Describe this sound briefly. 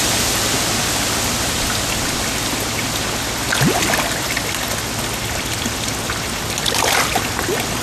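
Pond water running and trickling steadily into the pond.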